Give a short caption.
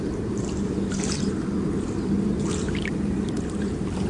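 Steady low rumble with soft water trickling and scattered small clicks, a shoreline water ambience.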